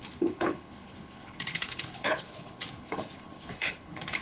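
Knife cutting an onion held in the hand into coarse chunks: irregular short, crisp cuts, some in quick runs, as the blade goes through the onion and pieces drop into a steel pressure cooker of mutton.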